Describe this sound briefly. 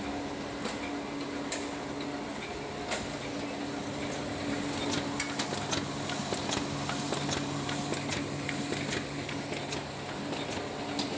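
Ryobi 3302M two-colour sheetfed offset press running: a steady mechanical hum with a constant fast clicking from the sheet feed and cylinders.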